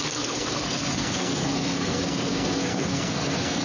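Steady rushing and trickling of water in an open-top saltwater aquarium, its surface churned by the circulation flow, with a faint low hum under it.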